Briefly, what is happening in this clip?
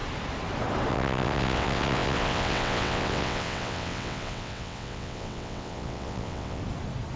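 Ocean surf: waves breaking and washing in.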